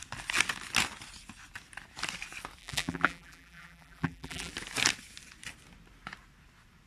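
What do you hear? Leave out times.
Clear plastic shrink-wrap being torn and stripped off a phone box.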